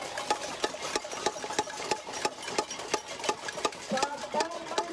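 A large crowd clapping, many sharp claps overlapping at a quick pace.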